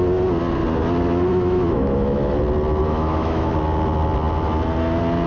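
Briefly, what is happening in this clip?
Open-wheel formula race car's engine heard from the cockpit, revving up and down as the car accelerates and slows between cones, with sharp drops in pitch several times.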